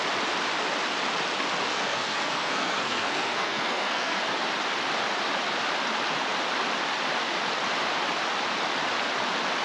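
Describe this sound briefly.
A shallow mountain creek rushing over rocks and small rapids, loud and steady.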